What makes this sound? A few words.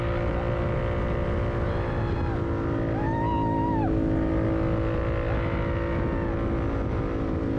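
motorcycle engine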